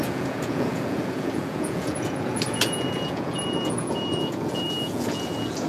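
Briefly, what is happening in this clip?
Interior of a city bus: steady low engine and road rumble.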